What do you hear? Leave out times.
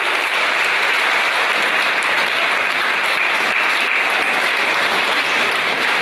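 Audience applauding.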